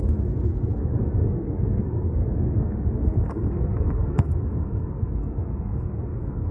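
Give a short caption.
Outdoor riverside ambience.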